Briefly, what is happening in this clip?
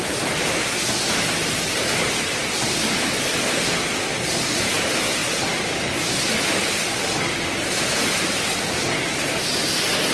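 Sejin Tech ST-8A1D rotary pouch packing machine and multihead weigher running: a steady, loud machinery hiss with faint regular ticking in the high range as bags are filled, sealed and dropped onto the conveyor.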